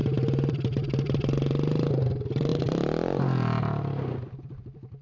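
A ute's engine revving hard under load, its pitch sweeping up and back down about three seconds in, then falling back to a quieter lower-speed run about four and a half seconds in.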